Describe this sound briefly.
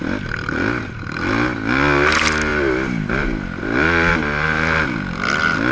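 Dirt bike engine heard on board, revving up and down continuously as the rider works the throttle and gears along a sandy track.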